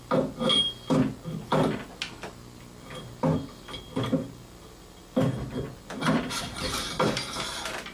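Irregular metallic knocks and clanks, about nine in all, some with a brief high ring, as the phoroptor arm and its collar are handled on the steel stand pole.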